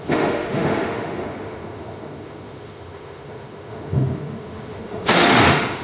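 Standard Fireworks 'Pandav' silver sky shot launching: a sudden loud blast about five seconds in that fades over about a second, after softer thuds under half a second in and about four seconds in.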